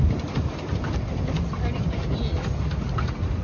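Wind buffeting the microphone in a steady low rumble, over water moving and lapping around a swan pedal boat out on the lake.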